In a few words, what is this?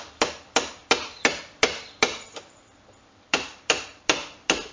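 hammering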